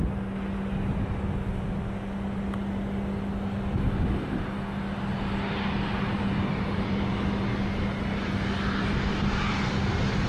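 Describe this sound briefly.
Boeing 787-9 jet engines on final approach, slowly growing louder.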